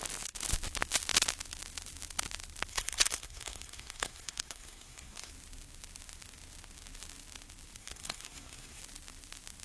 Vinyl Dust 50
vinyl crackle yo
Vinyl, crackle, dust, hiss, noise, static, turntable